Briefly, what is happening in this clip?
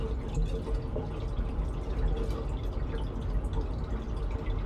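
Reef aquarium water trickling and dripping steadily, with fine bubbling ticks and a steady hum underneath.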